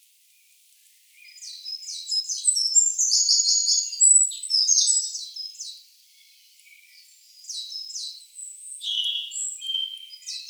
Soundscapes > Nature
A recording from Hopwas woods. Edited using RX11.